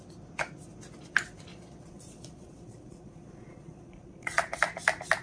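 Pump-mist bottle of ColourPop No Filter setting spray misting the face in a quick run of about a dozen short hissing sprays, about six a second, starting near the end. Before that, two faint clicks.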